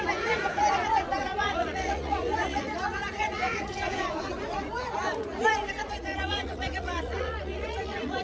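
A crowd of people talking over one another, a steady mix of many voices with no single speaker standing out.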